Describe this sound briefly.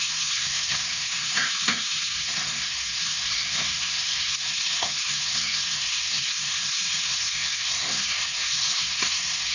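Thin marinated pork cutlets sizzling steadily in hot olive oil in a ridged grill pan.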